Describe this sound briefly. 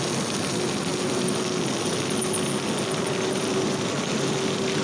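Steady, fine fizzing hiss of water with a faint, wavering hum underneath.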